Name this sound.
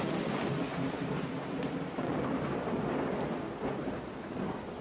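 thunderstorm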